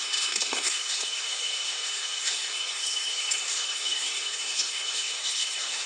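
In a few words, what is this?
screwdriver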